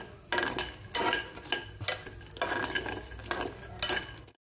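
A spoon stirring dry-roasted fox nuts (makhana) and fried potato pieces in a hot ghee kadhai, scraping and clinking against the pan about twice a second. The sound cuts off suddenly near the end.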